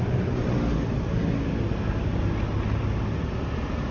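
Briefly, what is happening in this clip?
Honda Beat scooter's single-cylinder engine running steadily at cruising speed, heard from the rider's seat along with road and traffic noise.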